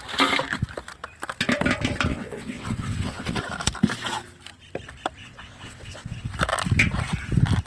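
Split coconut halves knocking and clattering as hands pick them up and pry at them, in a run of irregular hard clicks and knocks.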